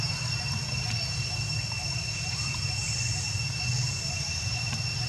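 Outdoor ambience: a steady low rumble under a constant high-pitched drone, with a few faint, scattered chirps.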